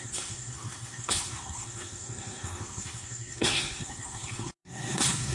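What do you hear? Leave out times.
Axe chopping the stalk of an oil palm fruit bunch.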